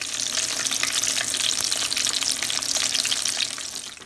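Flour-breaded chicken legs deep-frying in hot vegetable oil in a pan: a steady, dense sizzle with fine crackling that cuts off near the end.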